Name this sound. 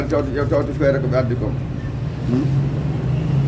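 speech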